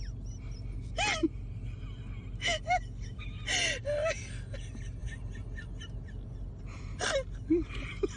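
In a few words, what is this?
puppy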